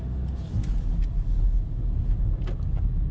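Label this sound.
car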